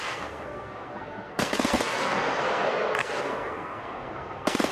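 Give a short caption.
Fireworks display.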